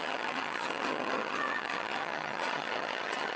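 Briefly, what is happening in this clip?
An EN57 three-car electric multiple unit passes, its wheels clattering over the rail joints and points.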